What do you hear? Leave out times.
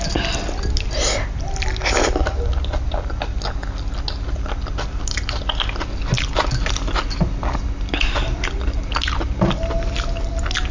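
Close-up eating sounds: a person chewing mouthfuls of rice and chicken kofta curry eaten by hand, with many short wet mouth clicks, and fingers mixing rice on a steel plate.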